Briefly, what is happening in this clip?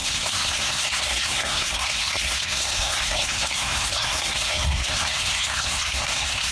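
Water from a small garden waterfall splashing and trickling steadily over two stone ledges into a shallow pond. A few short low thumps break through.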